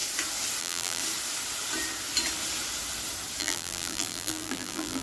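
Chopped tomato and onion sizzling in hot oil in a stainless-steel kadhai while a metal spoon stirs them, scraping and clicking against the pan now and then.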